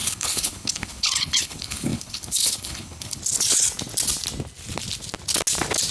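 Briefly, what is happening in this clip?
Old canvas roof covering being ripped up and dragged off a fire engine's wooden cab roof: irregular tearing, crinkling and scraping.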